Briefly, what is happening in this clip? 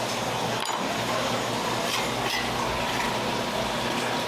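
Kitchen knife blade clicking against a plastic cutting board while slicing open a spoon worm.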